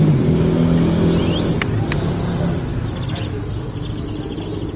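A low, steady engine hum that fades out after about two and a half seconds, with two sharp clicks near the two-second mark and faint chirps of small birds.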